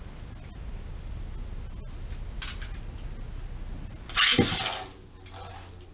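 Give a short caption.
Beyblade Burst tops launched into a plastic stadium.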